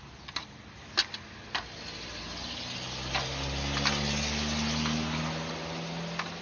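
A motor vehicle's engine passes by, swelling to its loudest about four and a half seconds in and then fading. Light clicks and knocks of a microwave's control circuit board being handled and fitted into its plastic housing come through it.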